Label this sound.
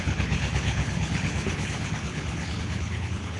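rumble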